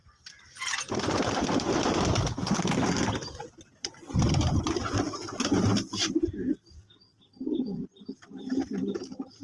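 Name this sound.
pigeon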